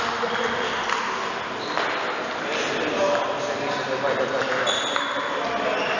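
Table tennis rally: the ball ticking back and forth off the rackets and table, over a steady background of voices.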